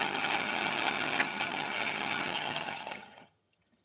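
Electric mixer grinder (mixie) running, coarsely grinding roasted peanuts, chillies and the other chutney ingredients with a dense rattling whirr. It is switched off about two and a half seconds in and winds down to silence within half a second.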